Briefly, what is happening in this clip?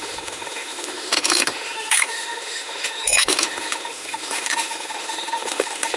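Stiff waterproof jacket fabric and seam tape crinkling and rustling as they are handled, in sharp crackles at irregular intervals over a faint steady hum.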